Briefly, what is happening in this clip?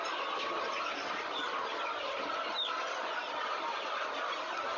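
A flock of chickens clucking and calling, many birds overlapping in a steady chatter.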